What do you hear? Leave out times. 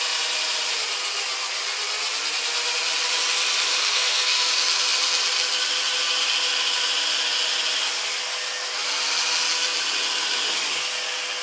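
A handful of small metallic clicks from pliers working a steel wire.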